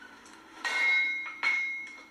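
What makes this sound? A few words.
hammer on anvil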